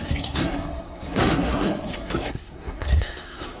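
Knocks, a scrape and a click from hands working the front-load washer's drain filter cap over a plastic catch pan.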